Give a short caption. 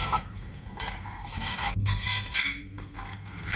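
Abrasive scrub pad scrubbing over a stainless steel idli plate, rubbing off hard-water scale with cleaning liquid on the dry metal.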